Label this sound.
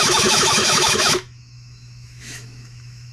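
model engine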